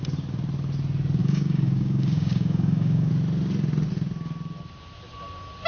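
A motor vehicle's engine running close by, loud and pulsing, then fading away about four and a half seconds in. Near the end a short horn blast sounds.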